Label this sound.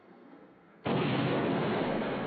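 explosion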